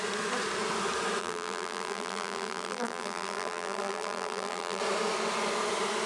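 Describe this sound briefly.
Dense buzzing of a large mass of honey bees, heard in several shots cut together.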